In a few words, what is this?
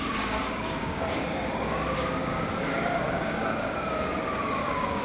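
siren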